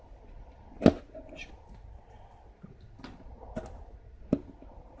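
A small blade cutting and scraping at a cardboard box, as a series of short, sharp clicking scrapes with the loudest about a second in.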